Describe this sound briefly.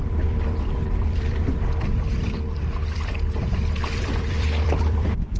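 Small electric motor driving a kayak, humming steadily with a low drone and a higher whine, over wind on the microphone and water sloshing against the hull.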